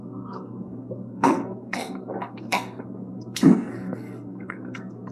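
Someone drinking milk from a plastic cup: a few short, sharp gulping and mouth sounds about a second apart over a low steady hum.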